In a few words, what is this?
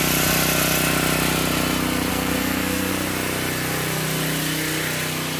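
generator engine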